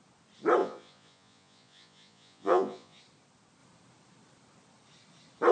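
A dog barking: single sharp barks about two seconds apart, three in all, the last near the end.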